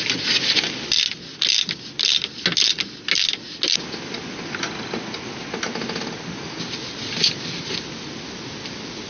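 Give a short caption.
Socket ratchet clicking in three short runs as the brake caliper support bolts are run in, with a few lone metal knocks between them.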